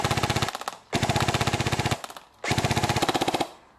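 Tokyo Marui P90+ airsoft electric gun firing full-auto: the end of one burst, then two more rapid bursts of about a second each, its gearbox cycling cleanly and evenly.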